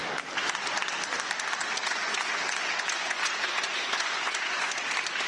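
Audience applauding: a dense, steady patter of many hands clapping in a hall.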